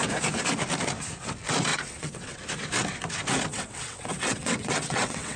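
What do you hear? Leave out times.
A long cardboard shipping box being ripped and torn open by hand.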